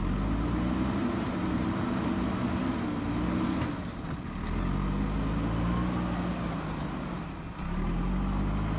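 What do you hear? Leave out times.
JCB 3DX backhoe loader's diesel engine running under load.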